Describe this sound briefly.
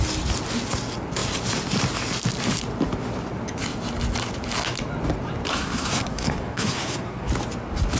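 Scissors snipping and tissue paper and foam packing wrap crinkling as protective wrapping is cut off a leather bag's handle straps, in many irregular short snips and rustles.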